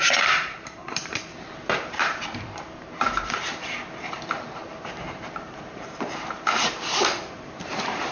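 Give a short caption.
Small tools and gadgets handled and put into a fabric tool bag's pockets: scattered clacks, taps and rustles of plastic and metal against the bag and its contents.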